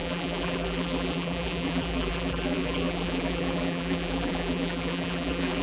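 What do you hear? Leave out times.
5XZC-5DH black pepper cleaning machine running: a steady mechanical hum from its motors and vibrating screens, with a constant mid-pitched tone over a wash of noise.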